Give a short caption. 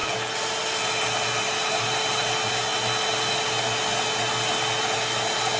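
Small vertical metal-cutting bandsaw running steadily with a constant hum and whine.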